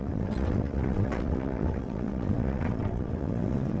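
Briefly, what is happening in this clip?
Vintage electric tram running on street rails, heard from on board: a steady rolling noise of wheels and motor with frequent clicks and knocks from the wheels and car body.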